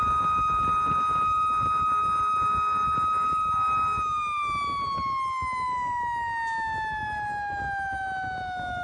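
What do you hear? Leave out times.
A fire engine's mechanical siren holds one steady high pitch.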